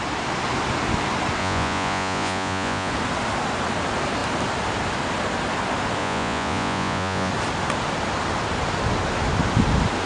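Steady outdoor hiss with no clear pitch or rhythm, and a couple of faint clicks. Near the end, wind starts buffeting the microphone in low, uneven rumbles.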